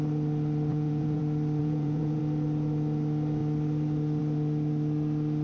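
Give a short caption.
Outboard motor on a small aluminium boat running at a steady throttle, a constant even drone that does not rise or fall.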